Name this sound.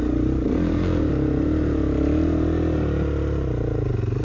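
dirt bike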